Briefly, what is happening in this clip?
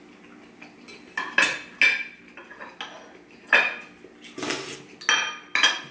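A metal fork and knife clinking and scraping against a ceramic dinner plate while chicken rice is eaten. The strokes come irregularly.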